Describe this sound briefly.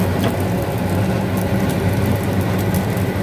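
Vermicelli pancakes sizzling and crackling in hot oil and ghee on a flat pan, over a steady low hum.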